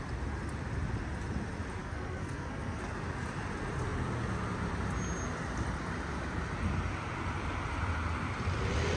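Street traffic on a wet road: a steady hiss of tyres and engine rumble from passing cars, with a heavier vehicle's low rumble growing louder near the end.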